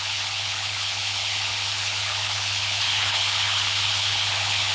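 Thinly sliced marinated beef sizzling in a hot oiled pan, a steady hiss that grows a little louder about three seconds in.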